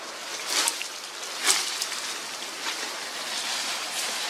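Footsteps and brushing through dry leaf litter and undergrowth: about four short crunches and rustles over a steady background hiss.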